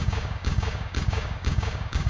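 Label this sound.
bang sound effect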